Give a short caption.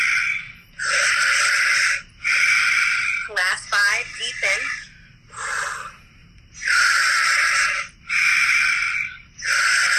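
Paced breathwork breathing.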